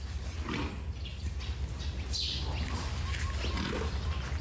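Young Asian elephants giving short calls, about a second in and again near the end, over a steady low hum.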